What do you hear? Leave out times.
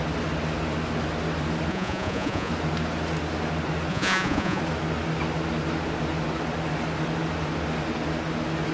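Steady hum of an electric fan running.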